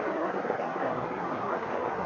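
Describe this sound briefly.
Steady rushing noise of ocean surf washing on a beach.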